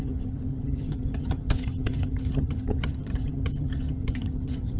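Oracle cards being handled and drawn from the deck: a run of light card slides and ticks, with two soft knocks about two and a half seconds in as cards meet the table.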